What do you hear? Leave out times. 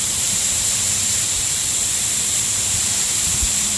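Water sprinkler spraying: a steady high hiss of spray with no ticking rhythm.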